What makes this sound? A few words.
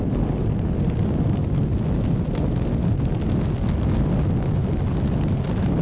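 wind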